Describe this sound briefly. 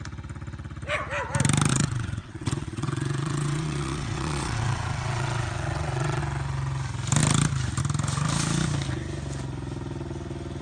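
Honda CRF70 pit bike's small single-cylinder four-stroke engine running and being ridden, with the pitch wavering as the throttle is worked.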